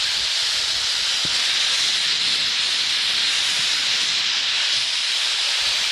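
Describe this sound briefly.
C56 steam locomotive venting steam from its open cylinder drain cocks: a loud, steady hiss that starts abruptly and holds level.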